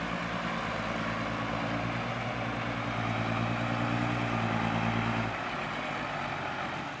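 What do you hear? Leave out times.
Diesel engines of six-wheel dump trucks running on a dirt work site, across several edited shots.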